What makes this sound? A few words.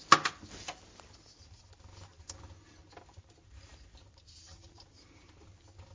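lighter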